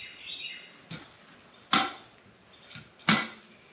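Steel parts of a motorcycle tire-balancing stand being handled and snapped into place: a light knock, then two sharp metal clicks about a second and a half apart.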